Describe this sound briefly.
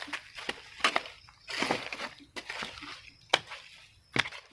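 Hand hoe chopping repeatedly into soil, dry fronds and rubbish, giving irregular sharp strikes and scraping crunches.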